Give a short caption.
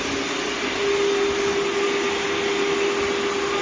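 Backpack vacuum cleaner running steadily, a constant motor whine over a rush of air, as its wand nozzle is worked along the fabric cushions of a sofa.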